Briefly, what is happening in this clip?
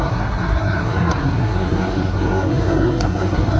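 New Jersey Transit train approaching in the distance.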